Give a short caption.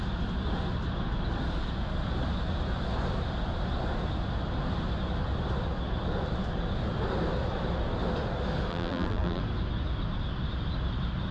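JR 223 series electric train running at speed, heard from behind the driver's cab: a loud, steady running noise of wheels on rails.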